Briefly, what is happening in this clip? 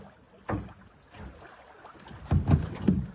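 Wind buffeting the microphone in uneven low rumbles, with irregular thumps and knocks.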